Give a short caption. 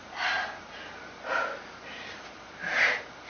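A woman's heavy breathing during side-lying tricep push-ups.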